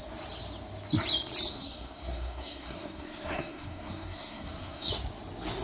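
Small birds chirping, with thin, high whistled notes held for a second or more at a time and a couple of louder short calls about a second in, over a low background rumble.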